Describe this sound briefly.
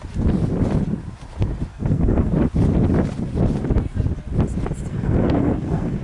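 Wind buffeting the microphone in uneven gusts, a low rumbling rush.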